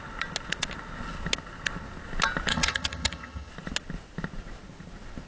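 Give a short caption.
Mountain bike ridden fast over a dirt forest trail: tyre rolling noise and wind on the microphone, broken by frequent sharp clicks and rattles as the bike jolts over rough ground.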